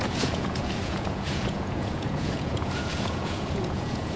Lake Roland, Towson, Maryland, US - walking in the park
Baltimore, MD, USA, November 2016